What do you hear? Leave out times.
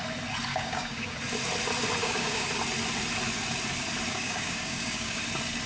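Water running from a kitchen tap into a bowl as it is refilled with clean water.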